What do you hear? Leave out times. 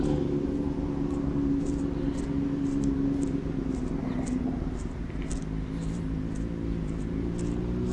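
Motor vehicle engine running close by.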